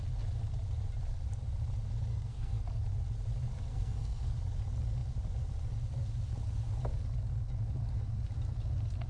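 Steady low rumble of wind buffeting the microphone of a camera riding on a moving bicycle, with tyres on the gravel road beneath it. A few light ticks come through, about seven seconds in and again near the end.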